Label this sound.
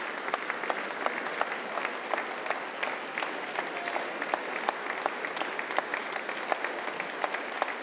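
applause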